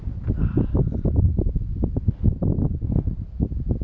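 Wind buffeting the microphone of a handheld action camera: a loud, uneven low rumble broken by many irregular knocks.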